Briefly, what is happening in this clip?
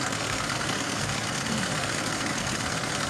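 Isuzu 4JA1 four-cylinder diesel engine idling steadily on a long warm-up run with a newly fitted cylinder head.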